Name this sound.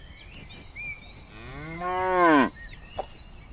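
cattle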